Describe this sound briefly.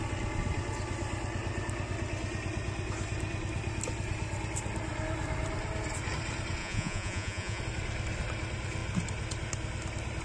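An engine running steadily at idle, with a fast, even low throb.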